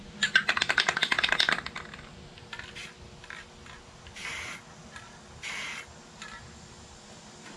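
Aerosol can of flat spray paint being shaken, its mixing ball rattling fast for about a second and a half, then two short hisses of spray about a second apart.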